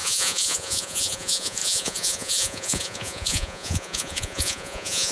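Rustling and crinkling of something being handled close to the microphone, a run of short irregular crackles, with a faint steady hum underneath.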